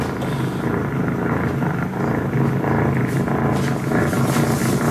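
A recording of a cat purring played back from a CD: a steady low rumbling purr that pulses throughout.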